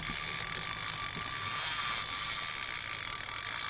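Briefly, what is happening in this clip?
Fishing reel being cranked steadily as a line is retrieved.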